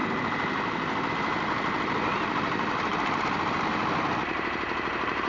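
Engine of a small walk-behind power tiller running steadily as it pulls a plow through the soil.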